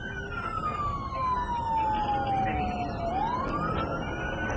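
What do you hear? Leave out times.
Emergency vehicle siren in a slow wail.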